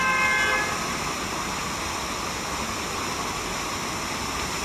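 Steady faint hiss of background noise, with one short pitched tone lasting under a second right at the start.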